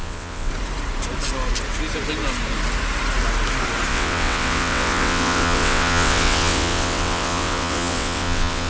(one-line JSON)
{"title": "Žilina, Slovenská republika - Outside the train station", "date": "2014-12-06 13:30:00", "description": "Recorded with smart phone outside the station, near the road.", "latitude": "49.23", "longitude": "18.75", "altitude": "332", "timezone": "Europe/Bratislava"}